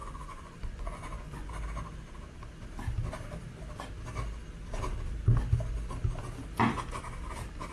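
Medium-point fountain pen nib writing quickly on paper: faint scratching of the pen strokes, with two sharper taps in the last third. The ink flow keeps up with the fast writing, without skipping.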